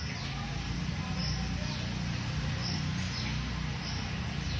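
Outdoor ambience: a steady low background rumble with short high chirps or squeaks recurring about once a second.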